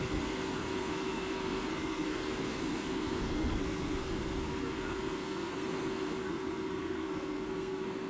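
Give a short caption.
Steady outdoor noise of flowing river water.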